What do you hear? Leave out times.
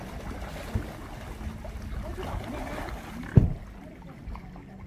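Water splashing and lapping as a crowd of swans and coots paddles close to the railing.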